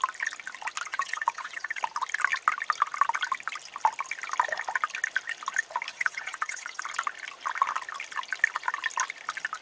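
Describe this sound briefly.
A shallow mountain stream trickling and babbling over rocks: a steady, busy patter of small splashes with no deep rumble.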